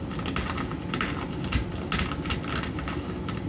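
A tabby cat's claws scratching and raking a wooden pillar, giving irregular, sharp scratchy clicks.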